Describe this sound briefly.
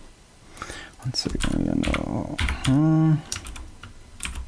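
Computer keyboard keys clicking as an eight-digit confirmation code is typed in a quick run of keystrokes.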